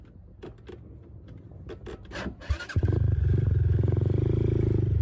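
ATV engine starting about three seconds in, after a few scattered clicks, then running steadily with a rapid, even firing pulse.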